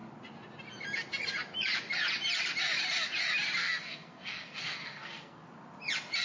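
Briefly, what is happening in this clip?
White cockatoo giving harsh, raspy squawks in rapid runs, in several bouts separated by short pauses.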